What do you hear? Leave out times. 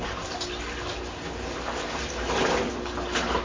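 Clothes being washed by hand in a basin of soapy water.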